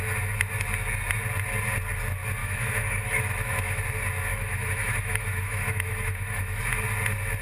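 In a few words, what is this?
engine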